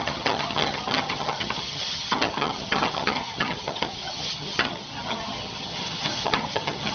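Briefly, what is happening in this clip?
Food sizzling in frying pans on a steady hiss, with many quick clicks and scrapes of metal utensils stirring and knocking against the pans.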